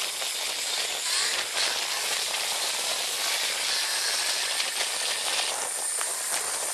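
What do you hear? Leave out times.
Steady hissing rush of wind and tyre noise from a bicycle riding on a paved road, with small clicks and rattles from the bike now and then.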